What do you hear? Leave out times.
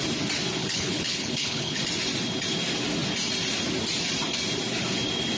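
Automated steel-mesh reinforcement handling line for AAC panels running: gantry manipulators and a chain conveyor give a steady machine hum with a thin high whine.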